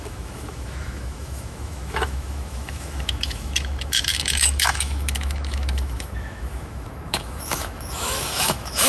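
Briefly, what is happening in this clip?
Clicks and knocks of a plastic ignition coil pack being pressed down onto the engine's valve cover.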